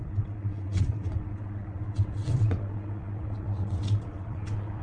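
Kitchen knife cutting through a small bamboo shoot and knocking on a plastic cutting board: a handful of short, irregular taps and cuts as the bad parts are trimmed away. A low steady hum runs underneath.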